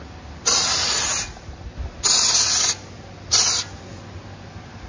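Cleaner sprayed as foam from a foam sprayer onto the greasy inside of an aircraft propeller spinner, in three hissing bursts: two of nearly a second each and a short final one.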